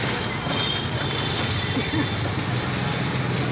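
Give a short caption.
Auto-rickshaw's small engine running steadily as it drives along, heard from inside the open cabin as a constant low hum with road noise. A high, thin tone comes and goes several times over it.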